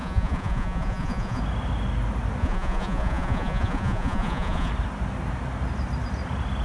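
A small songbird sings a short, high phrase three times, about every four to five seconds, over a steady low rumble.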